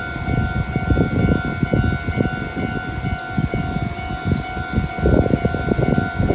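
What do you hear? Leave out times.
Japanese railway level-crossing warning bell ringing steadily, the crossing signal active with its barriers down. Irregular low rumbling runs underneath.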